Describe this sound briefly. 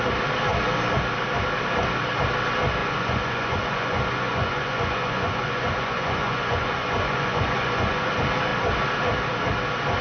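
Vertical milling machine running under load, an end mill cutting a slot in a steel block, with a steady rhythmic low pulsing under a constant mechanical whine.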